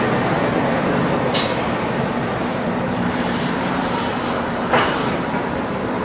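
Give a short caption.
Kintetsu electric train running through the station with a steady rumble.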